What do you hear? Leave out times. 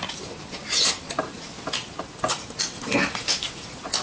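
Close-up eating sounds of a man gnawing roast chicken off the bone: frequent irregular lip smacks and chewing clicks, with a few louder smacks.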